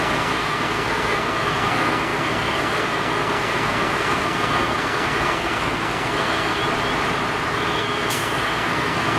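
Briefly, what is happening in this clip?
Fire engine running steadily at high revs, its pump supplying the hose lines, with short hisses of air a few times.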